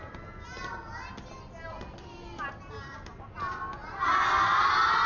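A group of young children's voices chattering and calling out in a classroom, swelling near the end into a loud shout of many children together.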